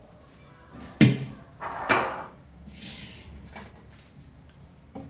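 Metal kitchenware clanking: a sharp knock about half a second in, the loudest sound, then a rattling clatter and a few lighter knocks. A slotted metal skimmer is being handled against cooking pots to scoop boiled rice.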